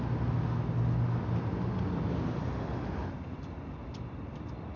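Street traffic at night: a steady hiss with a low engine hum from passing road vehicles, which drops away about three seconds in. Quieter ambience with a few sharp clicks follows.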